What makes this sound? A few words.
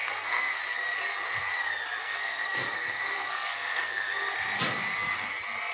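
hand mixer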